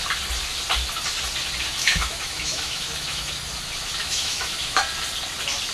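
Irregular light crackling with scattered sharp clicks over a low rumble.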